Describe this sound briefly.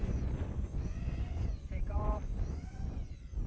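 Small FPV racing quadcopter in flight, its motors whining in runs that rise and fall in pitch with the throttle, under heavy wind buffeting on the microphone.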